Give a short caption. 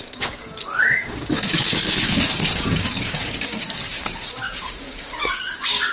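Small dogs at play.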